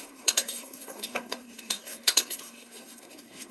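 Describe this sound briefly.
Steel bricklaying trowels scraping mortar and tapping red bricks into place: irregular metallic clinks and scrapes, a few of them ringing sharply.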